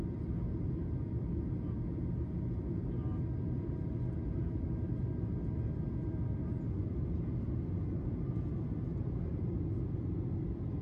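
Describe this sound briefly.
Steady cabin drone inside a Boeing 737-800 on approach: CFM56-7B engine and airflow noise, heaviest in the low end.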